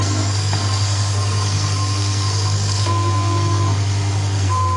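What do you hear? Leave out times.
Supore LE-520 automatic lens edger grinding a spectacle lens: the motor runs with a steady low hum under the hiss of the lens on the grinding wheel.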